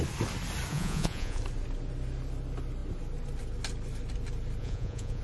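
Car driving, a steady low rumble of engine and road noise heard from inside the cabin.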